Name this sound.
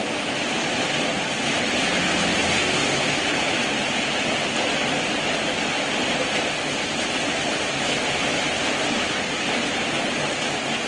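rain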